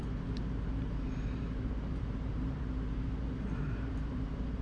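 Steady low hum of room background noise, with a few faint clicks.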